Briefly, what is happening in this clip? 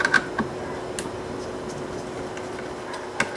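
Scattered light clicks and ticks of a screwdriver working the screws of a laptop's heatsink and fan assembly, and of the metal heatsink being handled.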